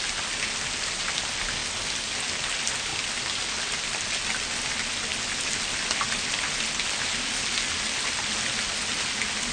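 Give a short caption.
Steady rain falling on shrubs and leaf-covered ground: an even hiss of many fine drop ticks, with a few louder single drops standing out.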